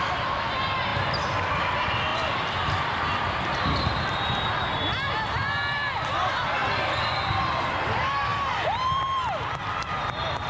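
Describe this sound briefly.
Sports-hall din of volleyball play in a large hall: many overlapping voices and calls from players and spectators, short high sneaker squeaks on the court, and the thuds of the ball being hit and bounced.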